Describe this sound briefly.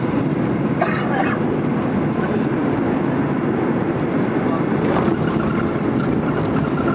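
Airliner cabin noise on landing: the jet engines and rushing air make a steady, loud din as the plane touches down and rolls out along the runway with its spoilers raised.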